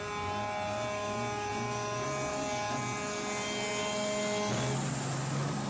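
Semi truck's diesel engine revving during a smoke-show burnout, with a steady horn sounding over it that cuts off about four and a half seconds in; after that the engine and the spinning tyres are heard as the truck passes close by.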